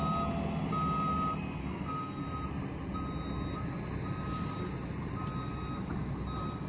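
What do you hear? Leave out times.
Engines of a Mack LE garbage truck and a Case wheel loader running steadily, working leaf piles.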